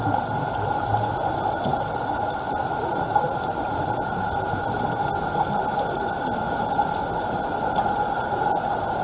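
Underwater ambience picked up by a camera in its housing: a steady, muffled hiss and crackle with a faint steady whine above it.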